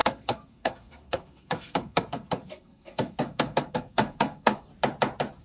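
Stylus writing on a tablet screen: a quick, irregular run of light tapping clicks, about four or five a second, as the words are handwritten.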